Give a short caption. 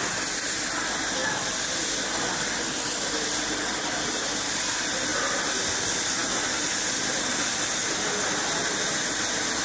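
Automated pillow-plate laser welding machine running, heard as a steady hiss that holds level without a break.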